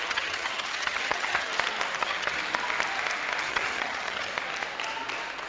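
Audience applauding in a hall, many hands clapping at once; the applause dies down near the end.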